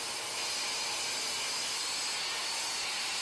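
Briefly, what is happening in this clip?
Jobsite table saw running steadily with a high whine while a canary wood board is ripped through the blade.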